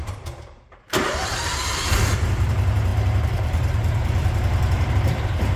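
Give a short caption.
John Deere Gator's two-cylinder gasoline engine being started cold.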